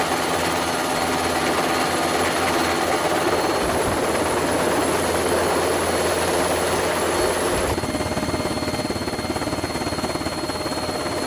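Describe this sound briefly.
Helicopter engine and rotor noise heard from aboard.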